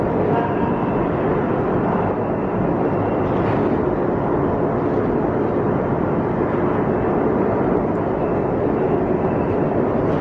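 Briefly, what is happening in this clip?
Ship's pump-room machinery running with a loud, steady roar and a constant low hum.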